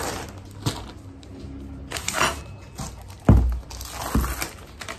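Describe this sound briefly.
Plastic bread bag crinkling and rustling in irregular bursts as it is handled and slices are taken out.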